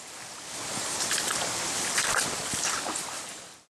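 Wading through a shallow, rocky stream in waders and wellington boots: a few splashing, sloshing steps through the water over its steady running, fading out near the end.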